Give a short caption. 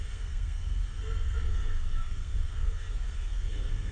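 Steady low rumble of wind buffeting the camera microphone on an open, moving chairlift, with faint distant voices mixed in.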